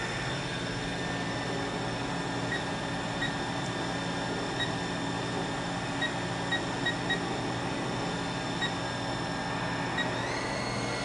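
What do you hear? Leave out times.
Haas VF-4 vertical machining center running with a steady whine of several tones.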